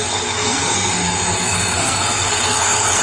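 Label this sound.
lathe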